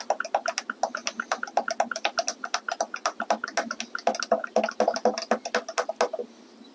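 Used oil draining from a vacuum fluid extractor's hose into a plastic bucket, with fast, irregular glugging clicks that stop about six seconds in.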